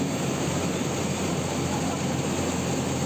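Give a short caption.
JCB 4DX backhoe loader's diesel engine running steadily in a loud drone while it holds a transformer of about 25 quintals suspended on slings.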